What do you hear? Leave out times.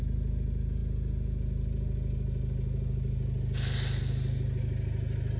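Car engine running steadily at low speed, a low even rumble.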